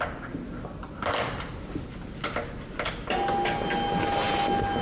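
A few small clicks and knocks, then about three seconds in a steady high-pitched electric whine starts from the BMW G310GS motorcycle as its ignition is switched on and the headlight comes on.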